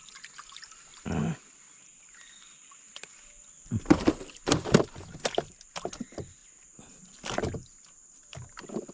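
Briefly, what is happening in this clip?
Water sloshing and splashing, with scattered knocks.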